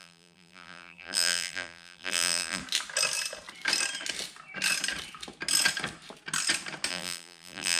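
Ratchet wrench clicking as it turns the forcing screw of a MacPherson strut spring compressor, in repeated strokes about once a second. The compressor is squeezing the front coil spring of a BMW E90 strut so the spring no longer loads the strut.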